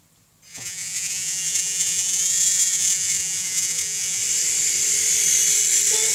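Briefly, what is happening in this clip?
Revell Roxter toy RC helicopter's small electric rotor motors whirring in a steady high-pitched whine.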